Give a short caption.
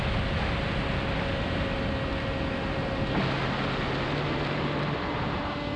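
Steady whine of a radio-controlled model aircraft's motor and propeller, heard from a camera on board, over heavy wind rush.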